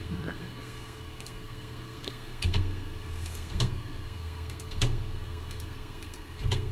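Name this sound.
computer keyboard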